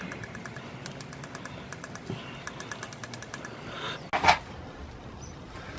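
Small plastic tube being tapped to shake a powdered sugar and baking soda mix out onto a solid-fuel mould: runs of quick, light taps, then one louder clatter about four seconds in.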